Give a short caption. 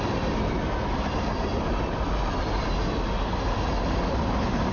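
Empty trash-container freight cars rolling past at speed: a loud, steady rumble and clatter of steel wheels on rail, with a thin steady ringing tone running through it.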